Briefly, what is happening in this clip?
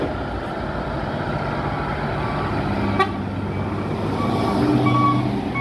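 Heavy road traffic of buses and trucks passing on a highway.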